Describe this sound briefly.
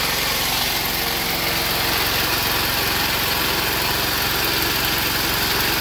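Small stationary diesel engine, converted to run on woodgas, running steadily.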